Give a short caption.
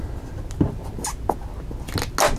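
Plastic wrap on a boxed phone being picked at and torn, heard as a few short, sharp crackles and taps.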